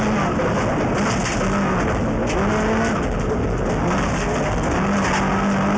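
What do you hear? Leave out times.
Subaru STI rally car at speed on gravel, heard from inside the cabin: the turbocharged flat-four engine revs up and down as the driver shifts and slides, over a steady roar of tyres on loose gravel.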